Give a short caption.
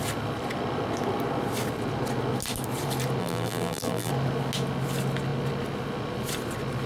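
Wet icy slime being stretched and squeezed by hand, giving irregular sharp clicks and pops, a few in quick runs.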